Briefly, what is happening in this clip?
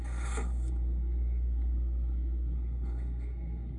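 Plastic blister-packed Hot Wheels cards scraping and rustling against each other and the cardboard case as they are pulled out, in a few short bursts with a couple of sharp clicks, over a steady low rumble.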